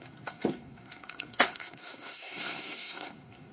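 Clear protective plastic film being peeled off a new laptop's keyboard deck: crinkling and crackling, with one sharp snap about one and a half seconds in and a longer dense rustling stretch just after.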